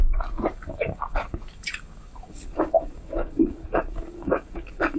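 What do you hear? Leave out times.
Close-miked chewing and crunching of grilled eel in a leaf wrap (ssam).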